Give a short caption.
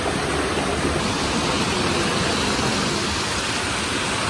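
A small rocky stream rushing and splashing steadily over mossy boulders.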